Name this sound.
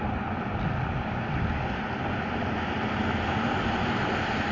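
road noise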